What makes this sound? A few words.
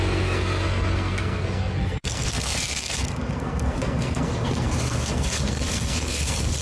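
vehicle engine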